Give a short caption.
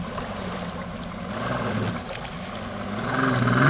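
Bass boat's outboard motor running at low speed.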